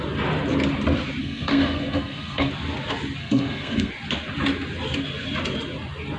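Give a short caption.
Irregular light clicks and knocks from plastic sink drain fittings being handled and pushed together.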